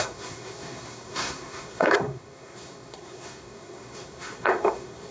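Handling noises from a small plastic nail polish bottle and other small items: a few sharp clicks and knocks, the loudest about two seconds in, with a quick double click near the end.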